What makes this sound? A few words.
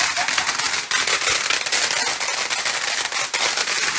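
fireworks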